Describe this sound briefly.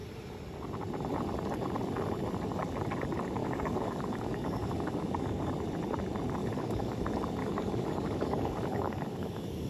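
Food cooking.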